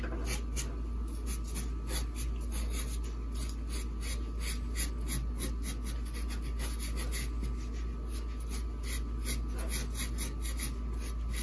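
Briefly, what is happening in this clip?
Sharpie marker scratching across drawing paper in short, irregular strokes while eyes are sketched, over a steady low hum.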